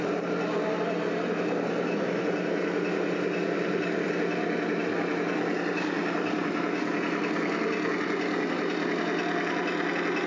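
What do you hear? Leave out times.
Radio-controlled model vehicle running steadily.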